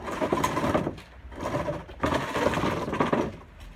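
Wiping down a garden tabletop by hand: two long rubbing strokes across the surface, the second starting about one and a half seconds in and lasting nearly two seconds.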